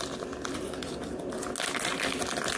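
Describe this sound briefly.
Clear plastic poly bag crinkling as it is handled and opened.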